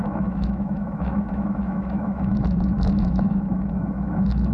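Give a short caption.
Wind rumble and road noise on a bicycle-mounted camera during a road climb, a steady low hum with scattered light ticks.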